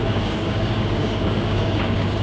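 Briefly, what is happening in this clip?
Steady mechanical hum of a commercial kitchen's running equipment.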